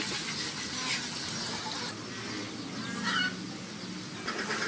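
A knife cutting through raw shrimp shell on a wooden cutting board, with a sharp knock of the blade on the board just after the start. A bird calls once in the background about three seconds in.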